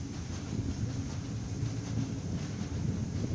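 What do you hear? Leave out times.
A passenger train running along the track, heard from an open carriage window: a steady rumble of wheels on rail with irregular clicks and a few louder knocks.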